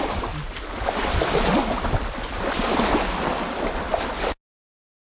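Wind buffeting the microphone over water lapping at the reservoir's edge, cutting off suddenly into silence a little before the end.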